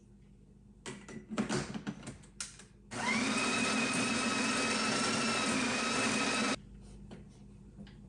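A few clicks and knocks, then a small electric motor whirs steadily for about three and a half seconds, starting and cutting off suddenly.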